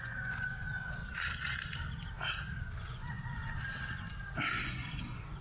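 Outdoor ambience: a steady high-pitched insect drone over a low, steady rumble on the microphone, with a few sharp snaps and leaf rustles as green chilies are picked by hand.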